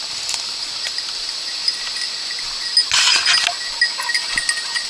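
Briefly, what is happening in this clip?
Footsteps through dry brush: scattered twig snaps and crackling as a hunter pushes through scrubby undergrowth.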